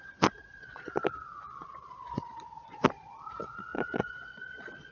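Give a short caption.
An emergency-vehicle siren in a slow wail, rising, holding.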